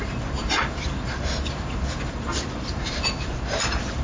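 A metal spoon clinking and scraping lightly against a ceramic bowl, a few soft clicks: one just after the start, one about half a second in, and one near the end.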